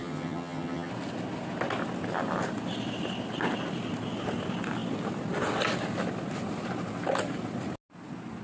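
Sieve being tapped to dust icing sugar: four light, sharp taps a second or two apart, the second the loudest, over a steady low background hum. The sound drops out for a moment near the end.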